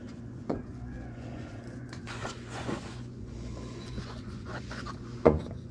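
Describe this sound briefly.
Irregular metal knocks and clinks, with rubbing and handling noise between them, as a new front control arm and its hardware are worked into place in a Porsche 996's front suspension.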